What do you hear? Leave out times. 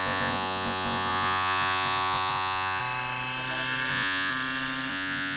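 Small engine of a radio-controlled model autogyro running steadily in flight.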